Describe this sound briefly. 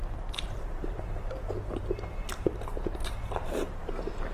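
Close-miked eating sounds: wet chewing and biting of soft food such as boiled egg and noodles, with many small mouth clicks.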